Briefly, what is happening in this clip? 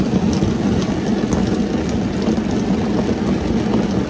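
Steady rain drumming on a car's windscreen and roof, heard from inside the car: a dense, even patter with scattered individual drop ticks.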